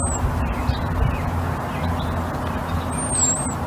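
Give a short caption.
Outdoor background noise: a steady low rumble under a hiss.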